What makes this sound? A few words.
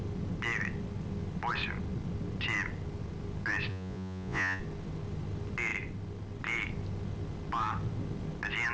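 countdown voice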